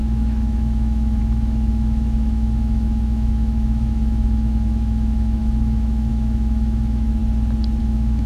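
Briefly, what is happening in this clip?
A steady low electrical or mechanical hum with a few constant tones, unchanging throughout, with two or three faint ticks.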